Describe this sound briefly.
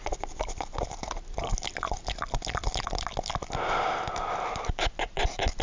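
Close-miked wet mouth sounds, a dense run of clicks, pops and lip smacks, made through a cardboard toilet paper roll held between the lips and the microphone.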